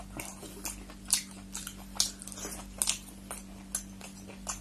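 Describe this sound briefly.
Close-miked eating by hand.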